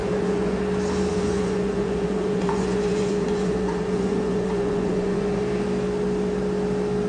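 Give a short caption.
A steady low hum with two constant tones, with a few faint clicks and scrapes as batter is scraped off a plastic bowl into a glass dish.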